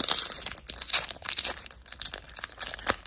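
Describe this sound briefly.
Foil wrapper of a Pokémon TCG booster pack being torn open along its crimped top seal and crinkled in the hands: a continuous crackling and tearing with many sharp crinkles.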